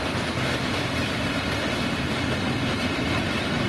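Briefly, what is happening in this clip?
Freight train of tank wagons rolling past, a steady rumble of wheels on rail that fades as the train draws away.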